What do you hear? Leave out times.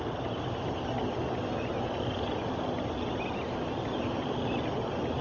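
Steady outdoor background rumble with scattered faint high chirps throughout.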